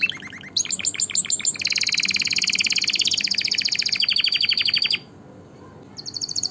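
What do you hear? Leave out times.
Domestic canary singing: a string of phrases made of rapid repeated notes and rolls, broken by two short pauses.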